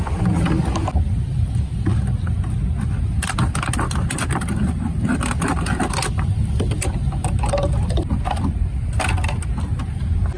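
A plastic water bottle being handled and cut with a knife, crackling in clusters of sharp clicks, over a steady low rumble.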